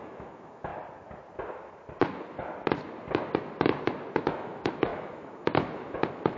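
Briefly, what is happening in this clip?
Japanese starmine fireworks barrage.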